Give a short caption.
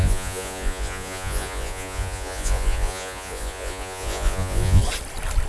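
Small river riffle rushing and rippling past a wading angler.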